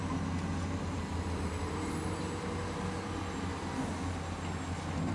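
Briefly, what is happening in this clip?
Hitachi excavator's diesel engine running steadily while it digs.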